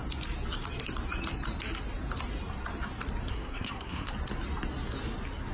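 Baby monkey biting and chewing a strawberry: a run of irregular wet smacking clicks, one sharper than the rest about three and a half seconds in, over a steady low hum.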